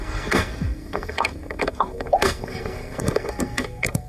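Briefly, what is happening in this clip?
Plastic battery dry box knocking and clicking against a kayak's plastic hull as it is pressed down into the hatch well: several sharp knocks among lighter taps.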